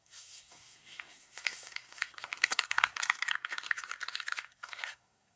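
Green plastic stir stick working thick acrylic paint in a plastic cup: a rapid run of small clicks and scratchy crackling that cuts off suddenly about four and a half seconds in.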